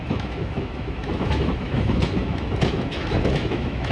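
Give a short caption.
Diesel railcar on the Tsuyama Line running at speed, heard from inside the carriage: a steady low running rumble with its wheels clicking irregularly over the rail joints.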